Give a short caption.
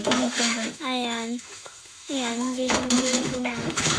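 Metal spatula scraping and clinking against a small frying pan as a pancake is turned in oil, in many short clicks and scrapes.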